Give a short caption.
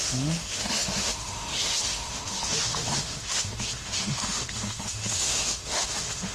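Macaques with soft animal calls and short low grunts over an irregular crackling rustle, like dry leaves being handled.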